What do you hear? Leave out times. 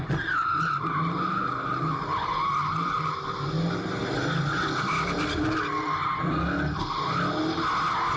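Drift car's tyres squealing in a long, wavering squeal as the car slides sideways, with the engine revving underneath.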